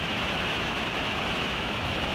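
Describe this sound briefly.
Steady rush of rain and fast-flowing floodwater from a rain-swollen mountain stream, with a few sharp clicks now and then.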